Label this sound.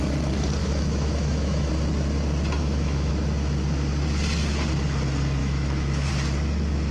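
excavator engine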